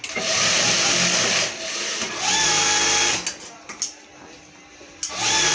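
JACK industrial sewing machine stitching cloth in bursts, its motor whine rising each time it starts; it runs for about three seconds with a short break, stops for about two seconds, then starts stitching again near the end.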